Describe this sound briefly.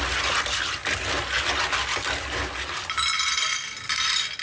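Tap water splashing into a plastic basin while hands rub and rinse live clams, the shells clinking against one another.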